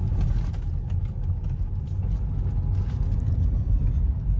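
Car being driven slowly: a steady low rumble of engine and road noise.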